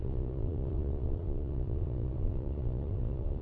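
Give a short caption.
Mitsubishi Lancer Evolution VIII's turbocharged 2.0-litre 4G63 inline-four running off boost at light load, heard from inside the cabin over steady road noise.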